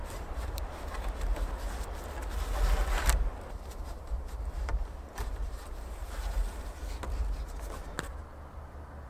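Thin cord being pulled and wrapped tight around peeled wooden poles: close rustling and scraping of rope on wood and hands, with scattered small clicks, loudest a little past two and a half seconds in.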